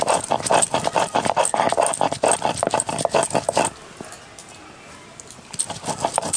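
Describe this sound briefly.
Stone roller (nora) grinding dried red chillies on a flat grooved grinding stone (shil): quick rhythmic knocking and scraping of stone on stone.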